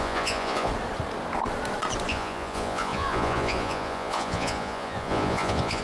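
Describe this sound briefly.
Badminton rally.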